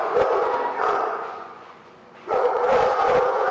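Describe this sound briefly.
Dogs barking repeatedly in loud runs of pitched barks.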